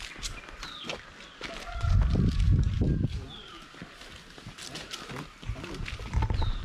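Outdoor ambience of scattered short, falling bird chirps over bouts of low rumbling from wind on the microphone.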